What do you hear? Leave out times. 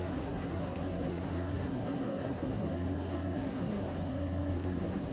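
Kubota RT120 single-cylinder diesel engine of a converted tracked harvester running steadily under load as the machine crawls through a rice paddy.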